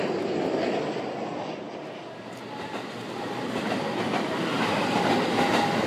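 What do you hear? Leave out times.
Electric multiple-unit train moving along a station platform, its wheels clacking over rail joints over a steady running rumble.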